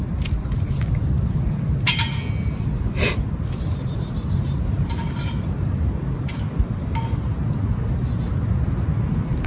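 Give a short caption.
Wind buffeting the microphone, with scattered sharp clicks and snaps as small wood pieces drop into a stainless-steel wood stove and its just-lit kindling fire crackles.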